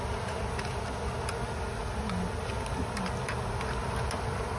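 Honey bees buzzing steadily around their exposed comb, with a few light clicks; the sharpest is near the end.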